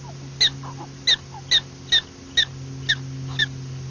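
Black-tailed prairie dog giving its alarm bark: a sharp, high chirp repeated about twice a second, growing fainter toward the end. It warns the colony of a person nearby and tells the intruder to go away.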